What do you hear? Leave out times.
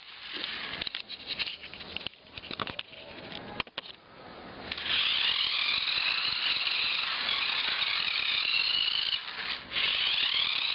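Small electric motor of a toy Mini Cooper car, a motor taken from a Bigfoot toy pickup, whining high as the car drives in spurts, its pitch rising and falling with speed. There are several short runs with brief stops between them.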